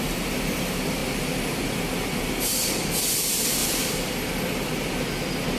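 Diesel city buses idling and moving at a bus terminal, a steady engine rumble with a low hum, joined by two short bursts of hissing about two and a half seconds in.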